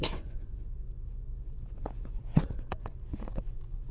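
Small pet rodent crunching a corn chip: a handful of short, sharp crunches at irregular intervals, over a steady low hum.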